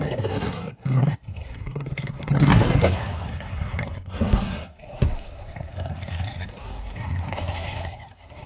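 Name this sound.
big cat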